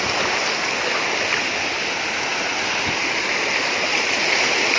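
Steady hiss and wash of breaking sea surf in shallow water.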